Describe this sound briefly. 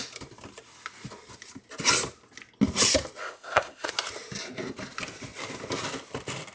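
Cardboard shipping box being handled and opened by hand: irregular bursts of tearing, scraping and rubbing of tape and cardboard.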